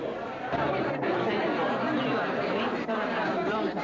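Indistinct chatter of many people talking at once, no single voice standing out, growing louder a little under a second in.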